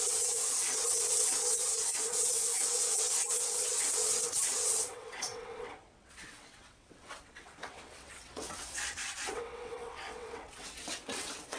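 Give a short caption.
Graco 495 ST Max II airless paint sprayer gun spraying paint at 1500 PSI: two short bursts.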